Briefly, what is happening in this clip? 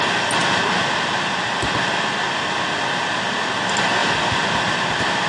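Steady hiss of a recording microphone.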